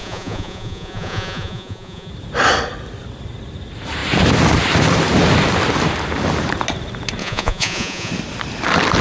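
A short nasal breath about two and a half seconds in, then a long rustle of nylon sleeping bags as someone shifts and sits up, with a few small clicks, and another sharp breath near the end.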